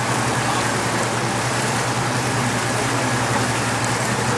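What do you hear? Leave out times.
Boat engine running at a steady drone under way, with a loud even rush of wind and water over it.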